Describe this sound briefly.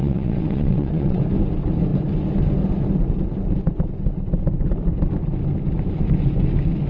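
Steady low rush of wind on the microphone of a mountain bike being ridden fast, mixed with the rattle of the bike over a rough trail.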